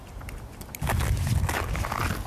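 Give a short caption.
Irregular crunching and knocking on snow-covered lake ice over a low rumble.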